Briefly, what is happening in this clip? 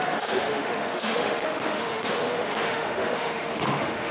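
Background chatter of spectators in an indoor fieldhouse.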